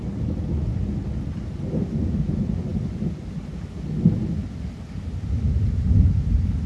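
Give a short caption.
Thunder rumbling in long rolling waves over steady rain.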